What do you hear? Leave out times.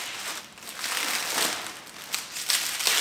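Plastic sheeting being peeled off a truck's body and balled up, crinkling and rustling in irregular bursts.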